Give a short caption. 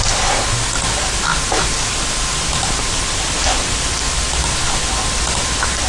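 Scattered clicks of a computer mouse and keyboard, short and irregular, over a faint steady background hum.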